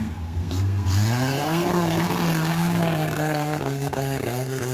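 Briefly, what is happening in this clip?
A small 4x4 off-roader's engine revving hard as it pushes through deep mud.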